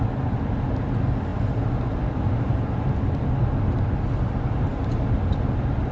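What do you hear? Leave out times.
Steady low drone of road and engine noise inside the cab of a 2018 GMC Sierra 1500 with the 6.2-litre V8, cruising at highway speed while towing an 8,000 lb travel trailer.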